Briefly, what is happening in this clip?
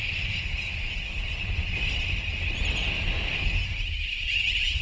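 Massed calling of a large seabird colony, a steady unbroken din, with wind buffeting the microphone in low rumbles.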